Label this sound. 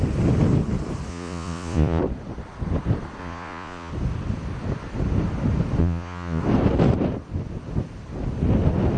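wind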